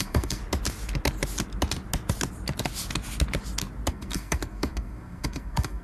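Computer keyboard being typed on: irregular sharp key clicks, several a second, as a password is entered at a terminal prompt.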